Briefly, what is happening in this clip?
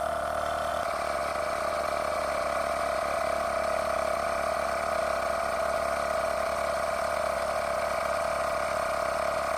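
Hoto Air Pump Pro battery-powered portable tire inflator running steadily as it pumps up a tire.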